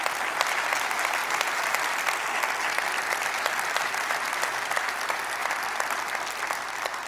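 Large seated audience applauding steadily, the clapping tapering off near the end.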